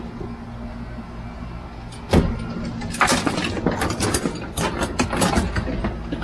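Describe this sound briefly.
Loose wires being handled and pulled about.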